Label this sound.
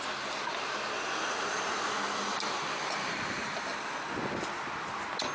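hand tools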